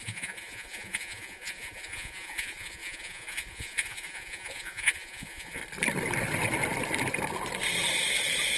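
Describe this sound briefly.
Scuba diver breathing through a regulator underwater.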